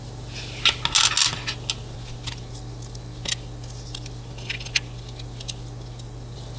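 Small pieces of cured glitter resin clicking and tapping as they are handled and set down on a hard tabletop: a quick cluster of sharp clicks about a second in, then a few light scattered ticks. A faint steady low hum underneath.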